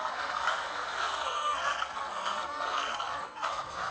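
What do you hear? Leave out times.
A large flock of laying hens clucking and calling over one another without pause, a dense steady chatter.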